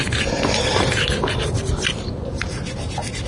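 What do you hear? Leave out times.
Hand scrubbing and rubbing on the rear brake caliper pistons of a Honda VFR800 as they are cleaned.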